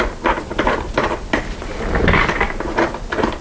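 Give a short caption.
Rapid, fairly regular metallic clicking of a hand tool driving long screws into a gaming chair's armrest.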